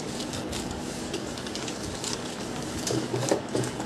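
Scissors cutting through a plastic courier mailer, and the mailer crinkling and rustling as it is opened and a boxed item is pulled out, with many small crackles.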